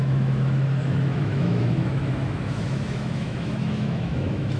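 A steady low hum over a dense background rumble, wavering slightly in pitch for a second or so in the middle.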